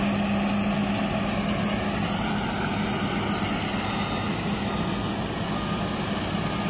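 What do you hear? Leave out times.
New Holland TC5070 combine harvester running steadily while cutting alfalfa with its grain header: engine and threshing machinery with a constant low hum.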